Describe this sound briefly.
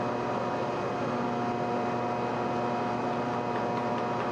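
Table saw running and ripping the rounded edges off 2x4 lumber, the blade cutting steadily through the wood over a constant motor hum.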